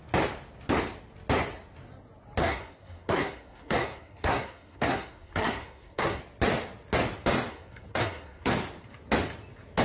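Railway detonators (track fog signals) strapped to the rail going off one after another as a locomotive's wheels run over them: a long string of loud, sharp bangs, roughly two a second, with a brief gap about one and a half seconds in. The bangs are an audible danger warning to the train driver.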